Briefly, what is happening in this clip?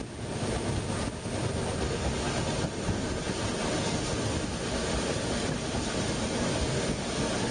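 Narrow-gauge steam train running at speed, heard from a carriage: a steady rush of wheel and running noise mixed with wind buffeting the microphone.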